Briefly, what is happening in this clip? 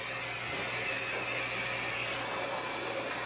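High-velocity dog grooming dryer blowing air through its hose onto a wet poodle's coat.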